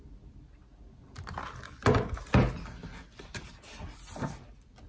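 Handling noise: rustling, with two sharp knocks about half a second apart and a softer knock later, as the book and recording setup are moved around.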